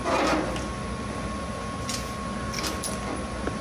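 Mostly near silence, with one brief scrape or rustle about a third of a second in and a few faint light clicks later on.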